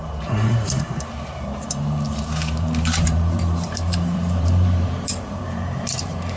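Poultry shears and metal tongs working on a roast chicken: a handful of sharp, irregular metallic clicks and snips over a low background hum.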